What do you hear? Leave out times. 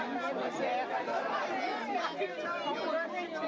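Many people talking at once, a steady babble of overlapping voices with no single speaker standing out.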